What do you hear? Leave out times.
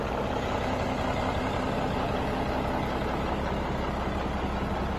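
1988 International F-9300 semi tractor's diesel engine idling steadily.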